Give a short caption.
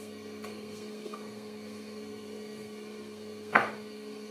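Kitchen room tone with a steady electrical hum and a few sharp knocks.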